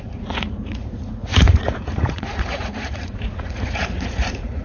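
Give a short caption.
Close handling noise from hands working fishing gear: scraping and rustling in short bursts.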